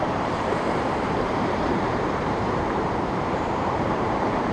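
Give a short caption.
Steady rush of ocean surf washing through the shallow shore break, an even hiss and low rumble with no separate splashes standing out.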